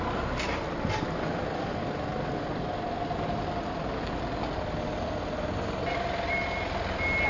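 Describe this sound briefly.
A bus engine running as the bus manoeuvres.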